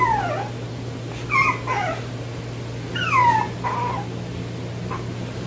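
Small puppy whimpering and yelping: high cries that slide down in pitch, in three short bursts over about four seconds, over a steady low hum.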